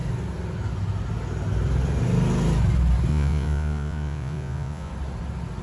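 Low engine rumble of a passing road vehicle, swelling about two and a half seconds in and then fading, after a sharp click right at the start.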